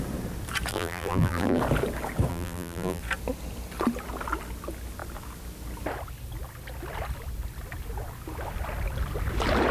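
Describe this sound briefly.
Stream water being disturbed.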